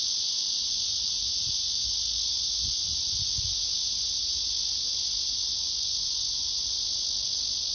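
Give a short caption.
Male cicadas singing.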